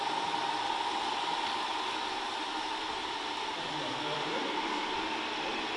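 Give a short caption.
Radio-controlled scale construction models running: a steady electric motor and gear whine over a noisy background.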